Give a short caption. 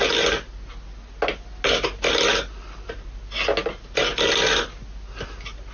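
Stainless steel food bowl pushed and scraped across a wooden floor by a cat's paw, in repeated short scrapes at uneven intervals.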